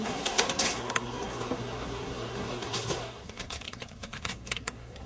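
An office printer runs with a dense clatter of mechanical clicks for about three seconds. After that the noise drops to quieter, irregular computer-keyboard typing.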